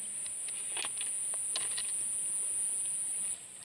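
A few sharp clicks from the fishing tackle as a hooked climbing perch is swung in on the line, over a steady high insect buzz that stops nearly three and a half seconds in.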